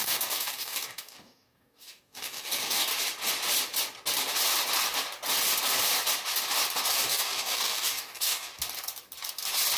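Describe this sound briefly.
Aluminium foil crinkling and crackling as hands fold and crimp a double layer of it tightly around ribs.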